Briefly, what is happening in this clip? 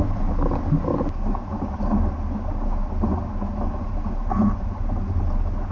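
Water rushing and slapping against the hull of a Hobie Getaway sailing catamaran under way, with wind buffeting a microphone mounted low on the hull.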